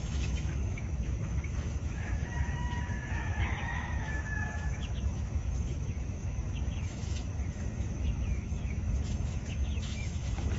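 Chickens calling faintly, with one drawn-out, even-pitched call from about one and a half to four and a half seconds in.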